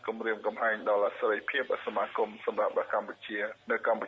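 Speech only: a voice talking continuously in Khmer, with the thin, narrow sound of a radio broadcast.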